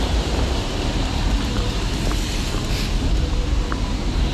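Wind buffeting the camera microphone while the road bike rides, a steady low rumble with a few faint ticks.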